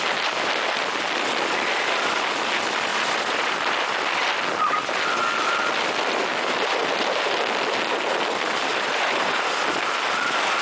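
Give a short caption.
Ford Fiesta Supersport's four-cylinder engine running at speed around a track, heavily mixed with wind and road noise on a camera mounted low outside the car. Several short, high-pitched squeals come and go along the lap.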